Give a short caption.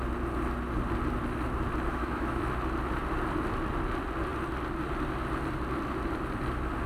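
Car driving at steady speed, heard from inside the cabin: constant engine and tyre road noise.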